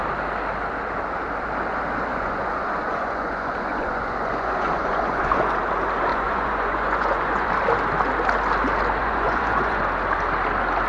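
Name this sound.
river rapids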